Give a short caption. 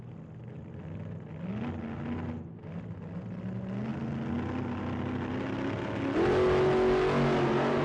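Car engine revving, its pitch climbing in steps and the sound growing louder.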